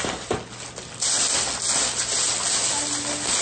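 Plastic shopping bag rustling and crinkling as a hand digs through it for the next item, starting about a second in after a couple of light knocks.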